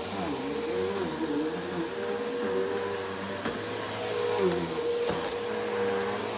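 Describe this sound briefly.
Helix Turbo upright vacuum cleaner running on carpet, a steady motor whine with a high tone over it. Its lower pitch wavers up and down as the cleaner is pushed back and forth across the carpet.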